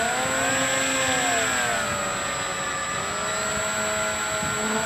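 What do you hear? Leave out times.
Bixler 3 RC plane's brushless electric motor and pusher propeller whining in flight, heard from on board with rushing air noise.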